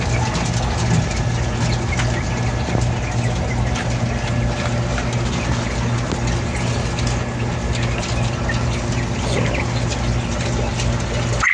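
Caged coturnix quail calling faintly now and then over a steady low hum, with one loud, short, high call just before the end.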